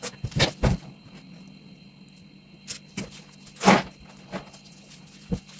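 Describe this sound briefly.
Scattered soft rustles and light taps of plastic-gloved hands rolling and folding thin crepes on a wooden cutting board.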